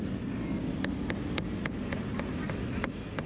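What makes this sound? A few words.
street traffic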